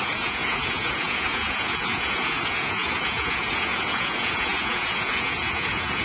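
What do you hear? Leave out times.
Waterfall pouring into a plunge pool: a steady, unbroken rush of falling water.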